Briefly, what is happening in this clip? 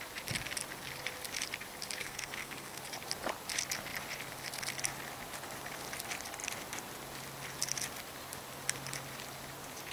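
Chipmunk foraging among black sunflower seeds on a stone, close up: a continual run of light, irregular clicks and crackles as the seed shells are nosed, picked up and shifted about.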